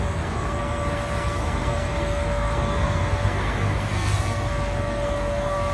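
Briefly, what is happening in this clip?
Steady background noise of trucks and machinery.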